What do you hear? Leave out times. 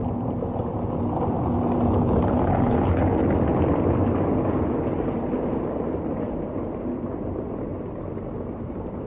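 Two vehicles passing by, one after the other.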